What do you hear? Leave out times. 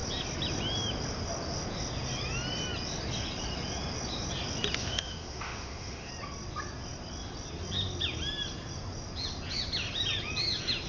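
Steady, pulsing insect chorus with many short bird chirps over it.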